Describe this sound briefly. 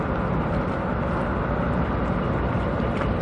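Car ferry Ferry Hinase's engines running at the quay: a steady low drone made of several held tones.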